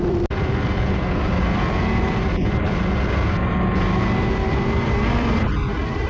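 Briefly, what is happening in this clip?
Snowmobile engine running at a steady cruising speed, heard from on board.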